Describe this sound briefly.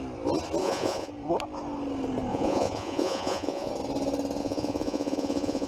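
Yamaha DT180 two-stroke single-cylinder engine revving in quick rising and falling blips as the bike pulls away.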